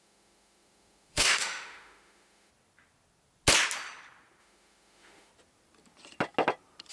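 Two shots from a CZ Scorpion EVO 3 S1 semi-automatic .22 LR rimfire carbine, about two seconds apart, each with a short echoing tail. A quick run of light clicks follows a few seconds later.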